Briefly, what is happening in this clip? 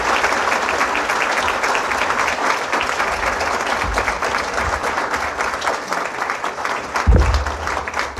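Audience applauding.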